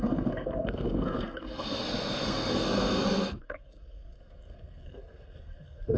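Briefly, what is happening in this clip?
Scuba regulator breathing underwater.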